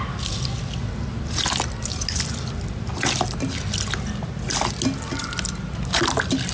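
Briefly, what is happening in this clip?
Hands squeezing and kneading slime: a stream of sticky, wet clicks and pops as air pockets in the slime burst.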